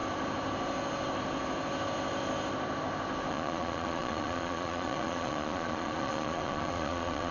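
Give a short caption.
Siemens iQ300 front-loading washing machine on its spin cycle: the drum and iQdrive motor spin at a steady speed, giving an even hum with a held whine over a rushing noise.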